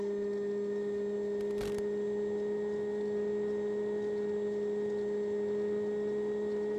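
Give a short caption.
Electric motor and propeller of a Multiplex EasyStar model plane running with a steady whine, picked up by the onboard FPV camera's microphone.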